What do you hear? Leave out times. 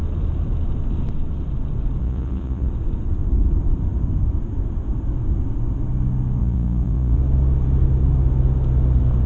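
Car engine and road noise heard inside the cabin: a steady low hum whose pitch shifts a few times as the engine works up a mountain grade.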